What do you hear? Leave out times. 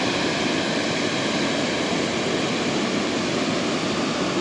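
Wapta Falls on the Kicking Horse River: a large, partly frozen waterfall pouring into a river pool, heard as a loud, steady rush of falling water.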